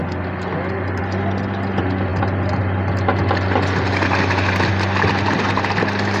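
Concrete pump engine running with a steady low hum while ready-mix concrete pours from the delivery pipe onto the slab, with a wet splattering and a scatter of clicks that grows louder about halfway through.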